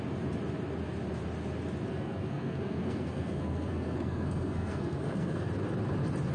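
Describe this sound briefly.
Steady engine and road noise from inside a moving vehicle.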